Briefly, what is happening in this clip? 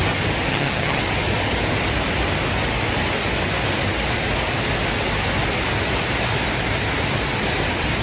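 Akerselva river rushing over rapids and a small waterfall: a loud, steady rush of falling water.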